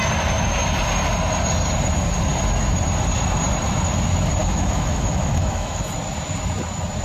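Boeing 929 Jetfoil's gas-turbine engines running with a steady high whine as the hydrofoil ferry heads out of the harbour, over a strong low rumble.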